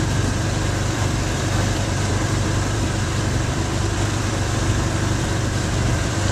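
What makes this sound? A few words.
vehicle engine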